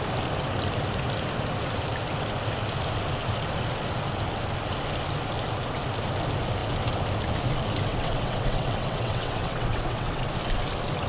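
Small beach waterfall running steadily over rocks, an even rushing and trickling of water. From about seven and a half seconds in, a run of louder, irregular low-pitched pulses sits under it.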